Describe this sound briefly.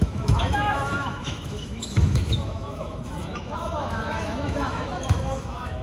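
Dodgeballs thudding during play on a gym court.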